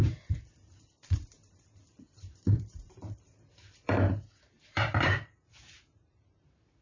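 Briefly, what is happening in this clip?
Wooden rolling pin knocking and rolling against a marble countertop while thin dough is rolled out: a run of sharp knocks.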